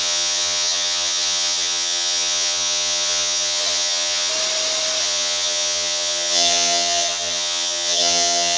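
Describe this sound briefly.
Canister vacuum cleaner running steadily, a rushing hiss of suction with a constant motor whine.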